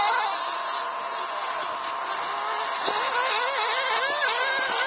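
1/8-scale off-road RC buggies, among them an RC8B converted to a brushless electric motor, running on a dirt track. Their motor whines rise and fall repeatedly with the throttle over a steady hiss, changing most in the second half.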